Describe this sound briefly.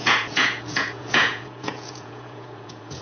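Food preparation.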